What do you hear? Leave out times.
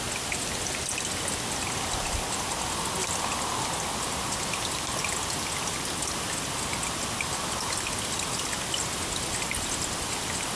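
Small shallow creek trickling steadily over sticks and stones, a soft, even flow of water.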